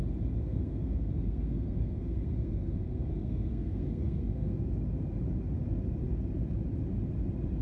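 Steady low rumble inside the cabin of a Boeing 737-300 climbing out after take-off: its CFM56-3B2 turbofan engines and the rush of air along the fuselage, with faint steady whining tones above the rumble.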